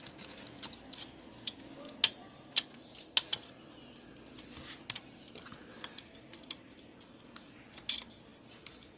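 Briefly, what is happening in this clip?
Irregular plastic clicks and taps as hands work at the drive bay of an opened HP EliteBook 840 laptop, prying at the hard drive to remove it.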